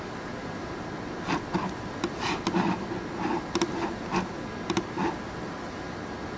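A dozen or so light computer keyboard and mouse clicks, bunched in the middle, over faint steady room hum.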